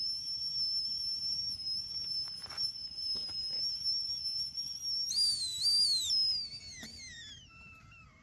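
Stainless steel whistling kettle whistling at the boil: a steady high whistle. About five and a half seconds in it wavers and grows louder as the kettle is lifted off the fire, then the whistle slides down in pitch and fades away.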